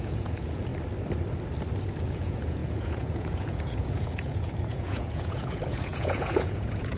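Steady patter of rain on the pond surface, with a brief splash about six seconds in as a hooked trout thrashes at the landing net.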